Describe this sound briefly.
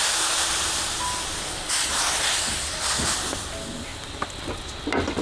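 Raw chicken legs sizzling as they fry in a pan.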